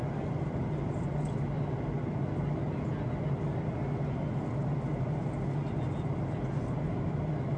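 Cabin noise of a Boeing 737-800 heard from a window seat over the wing: the CFM56-7B turbofan engines and airflow give a steady low hum and rush during the descent on approach, with a faint steady whine above it.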